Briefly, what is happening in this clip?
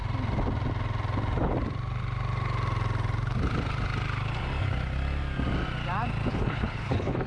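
Yamaha Sniper underbone motorcycle running as it is ridden off-road, with a heavy low rumble of wind on the helmet-mounted microphone.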